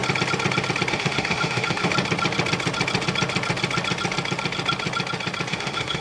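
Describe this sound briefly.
Industrial sewing machine running steadily, stitching leather.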